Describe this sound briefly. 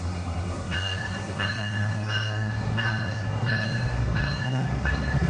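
Metrolink F125 diesel locomotive pulling into the platform, its engine running with a steady low drone that grows louder as it draws close.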